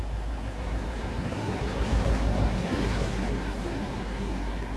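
Diesel locomotive passing through a station at speed: engine rumble and wheels on rails, rising to a peak two to three seconds in as it goes by close, then easing off.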